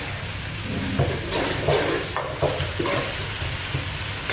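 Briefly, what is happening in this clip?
Ground spice paste frying in hot oil in a wok, sizzling steadily.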